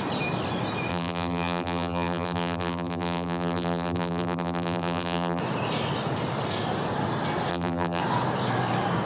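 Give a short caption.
Forest ambience: many birds chirping and calling, some calls held briefly, over a steady background hiss.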